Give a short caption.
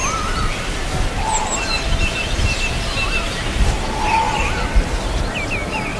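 Several songbirds chirping and singing at once in a dense, overlapping woodland chorus, over a steady low rumble of background noise.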